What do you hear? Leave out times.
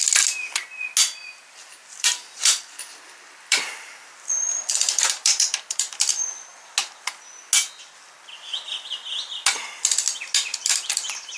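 Hand socket ratchet clicking in quick runs with short pauses, as the bolts of a Toyota 2AZ-FE engine's balance shaft housing are run down and tightened.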